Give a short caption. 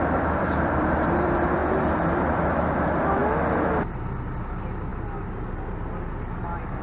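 Airliner cabin noise: a steady, loud rumble of jet engines and rushing air.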